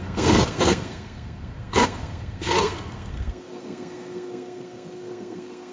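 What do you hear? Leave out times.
Dongyang 5240 tractor engine running at a steady low idle.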